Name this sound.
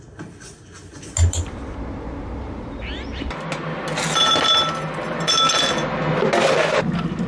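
pouring drink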